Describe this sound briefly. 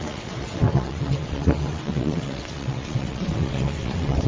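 Heavy rain falling steadily through a thunderstorm.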